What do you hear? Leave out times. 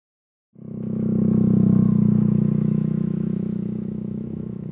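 Silence.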